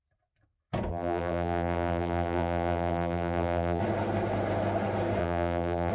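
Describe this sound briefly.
Metal lathe cutting a stainless steel sleeve.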